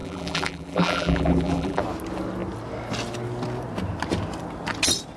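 Footsteps on the gravel ballast of a railway track: a run of irregular crunching steps on loose stones.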